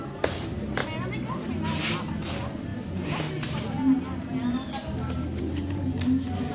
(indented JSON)
{
  "title": "Cancha de basquet, Mompós, Bolívar, Colombia - Mujeres y balón",
  "date": "2022-05-02 03:49:00",
  "description": "Un grupo de adolescentes se prepara para jugar fútbol en una cancha de cemento junto al río Magdalena",
  "latitude": "9.23",
  "longitude": "-74.42",
  "altitude": "12",
  "timezone": "America/Bogota"
}